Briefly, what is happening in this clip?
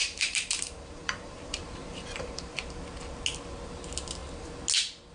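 Snow crab claw cracked in a metal crab cracker: sharp crunching clicks of shell breaking.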